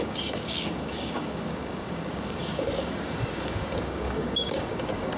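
Small clicks and taps of a screwdriver working a screw terminal on a solar charge controller as a wire is fastened, with one sharper click near the end.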